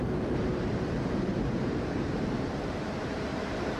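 Steady low rumble of a car ferry's engines and propellers churning the water as it comes into the dock, with a faint steady hum over it early on.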